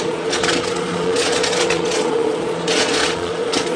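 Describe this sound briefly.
Upright vacuum cleaner running on a carpet. Its motor holds a steady hum, and repeated loud bursts of hiss and rattle come as it sucks up scattered pellet debris.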